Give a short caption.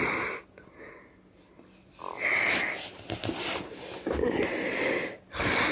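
A white cat pawing at the phone and pushing its face against it, right at the microphone: about five short bursts of noise.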